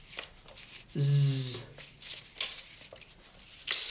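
A man's voice saying single phonics letter sounds: one voiced, hissy sound about a second in and a short hiss near the end, with a few faint clicks of flashcards being handled in between.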